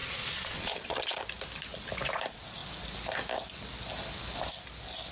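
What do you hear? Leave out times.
Crinkling and clicking of clear plastic fast-food packaging being handled: a scattered series of short clicks and crackles, with mouth noises of eating and sipping through a straw.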